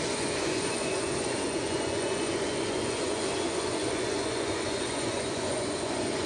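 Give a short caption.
Northrop F-5E Tiger II's twin J85 turbojets starting on external air and spooling up.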